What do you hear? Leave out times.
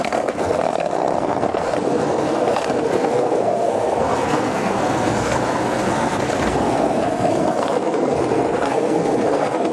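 Skateboard wheels rolling steadily over city pavement, a continuous loud roll noise with a few small clicks over joints and cracks.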